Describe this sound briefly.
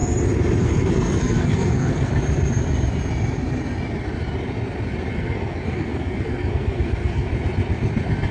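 Express train of LHB coaches hauled by an electric locomotive passing close at speed: a loud steady rumble of wheels on rail with rhythmic clickety-clack.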